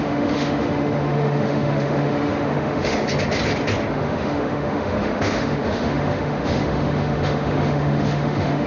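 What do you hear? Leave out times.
Double-deck passenger coaches rolling past on the rails: a steady rumble with a low hum that comes and goes, and wheels clicking over rail joints in irregular clusters.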